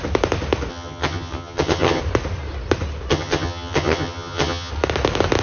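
Aerial fireworks bursting at close range: a quick, irregular run of sharp cracks and pops from crackling stars, growing into a dense crackle near the end.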